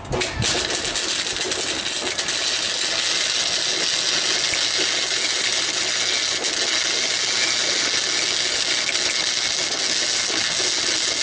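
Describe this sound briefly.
Arc welding steel angle iron.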